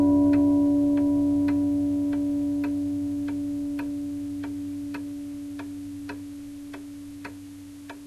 I put my recorder in a grandfather clock and waited the half-hour chime. Sorry, I don't have more sound recordings about hours.
Recorded with Tascam DR-100MKII
Use my files wherever you want and however you want, commercial or not. However, if you want to mention me in your creations, don't hesitate. I will be very happy ! I would also be delighted to hear what you did with my recordings. Thanks !